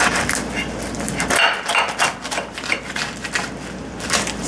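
A knife sawing through a tall stacked burger on a ceramic plate, with scattered scrapes and clicks of the blade against the plate, the sharpest about one and a half to two seconds in.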